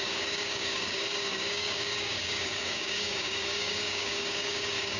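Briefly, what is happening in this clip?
Electric soup blender running at full speed, pureeing cooked asparagus and spinach soup.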